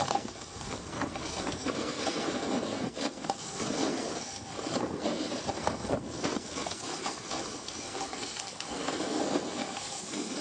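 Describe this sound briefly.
Skiing down packed snow: an uneven scraping hiss of edges sliding over the snow, mixed with wind buffeting a hand-held camcorder's microphone.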